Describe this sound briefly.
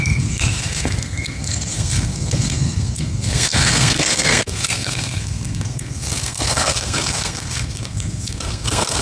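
Dry leaf litter rustling and crackling as hands pick small mushrooms from the forest floor, with scattered clicks.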